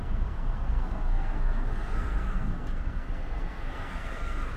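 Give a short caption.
A car driving, with a steady low rumble of road and wind noise.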